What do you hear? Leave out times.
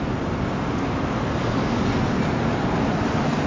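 Road traffic on a busy city street.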